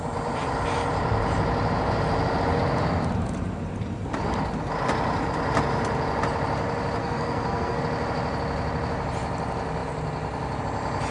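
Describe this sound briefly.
Small electric drive motor of a cardboard radio-controlled toy fire truck whining steadily as it drives over dirt.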